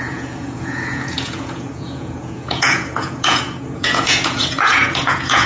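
A spoon knocking and scraping against a small bowl as corn paste is scraped out of it into a pan of boiling water: a quick run of sharp knocks and scrapes that begins about halfway through, after a faint steady hiss.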